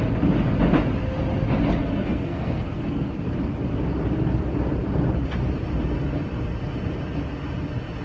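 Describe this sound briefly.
Kintetsu 23000-series Ise-Shima Liner heard from inside the carriage as it pulls away. The traction motors' whine rises steadily in pitch as the train accelerates, over a steady rumble of wheels on rail.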